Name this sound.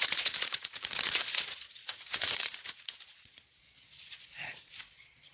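dove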